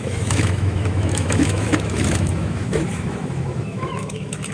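Handling noise from a plastic-wrapped toroidal transformer being picked up and moved by hand: scattered light clicks and crinkles, over a steady low background hum.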